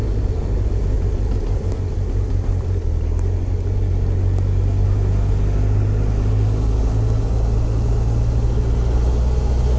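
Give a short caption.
Motorcycle under way on the open road: its engine runs steadily beneath a heavy rumble of wind on the microphone, and the engine's pitch drifts up and down slowly as the speed changes.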